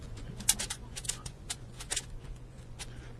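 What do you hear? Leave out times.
Magnetic 6x6 speedcube (MGC 6x6) turned rapidly by hand: a fast, irregular run of faint plastic clicks as the layers snap into place, the cube freshly lubricated.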